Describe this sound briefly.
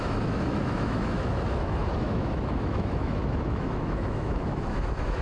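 Motorcycle engine running at a steady cruise, buried in a continuous rush of wind on the helmet microphone.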